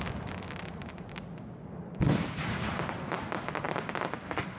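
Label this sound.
fireworks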